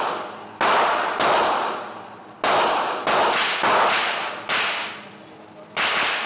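Gunshots echoing in an indoor shooting range, about eight shots at irregular spacing, each with a long reverberant decay. They come from other shooters, as the pistols on this bench lie unfired.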